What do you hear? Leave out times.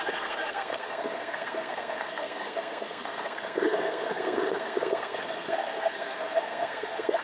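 Underwater ambience heard through a camera housing.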